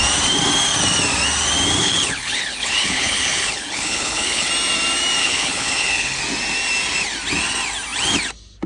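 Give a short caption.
Cordless drill spinning a foam polishing cone against an aluminum truck wheel.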